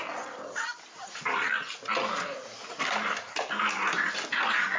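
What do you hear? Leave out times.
A litter of Dogo Argentino puppies vocalising over and over in short bursts of yelps and growls, with a few sharp knocks among them.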